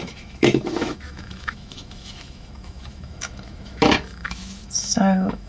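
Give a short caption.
Scissors snipping satin ribbon and craft tools handled on a desk.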